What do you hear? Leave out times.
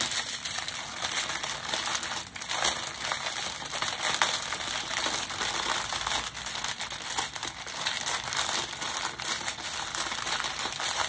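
Clear plastic wrap crinkling as hands unwrap and handle a bundle of small bags of diamond painting drills.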